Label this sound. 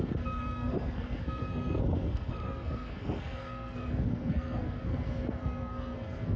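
reversing alarm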